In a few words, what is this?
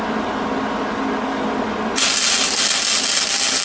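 welder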